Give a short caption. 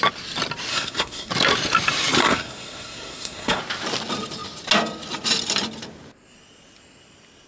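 Split firewood knocking and clacking as pieces are pulled from a stacked pile.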